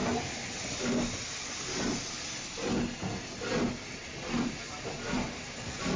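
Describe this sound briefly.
Steam locomotive 30926 Repton, a three-cylinder Schools class 4-4-0, pulling away: a loud steady hiss of steam from the cylinder drain cocks.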